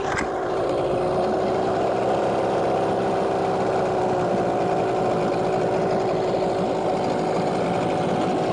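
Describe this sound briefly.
Hangkai outboard motor starting up, catching at once and running steadily.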